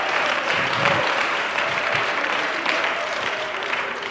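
Congregation applauding, the clapping dying away gradually, with a faint held note underneath.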